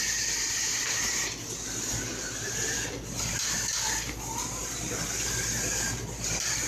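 Electric motors and gearing of a remote-controlled Lego Technic hovercraft driving across a wooden floor: a steady high whine, with a few faint clicks.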